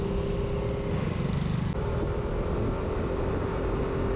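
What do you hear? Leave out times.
Yamaha Aerox 155 scooter cruising on the open road: a steady engine hum that fades in and out under constant wind rumble on the microphone.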